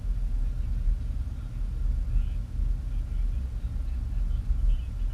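Steady low rumble of a car driving along a road, road and engine noise heard from inside the cabin.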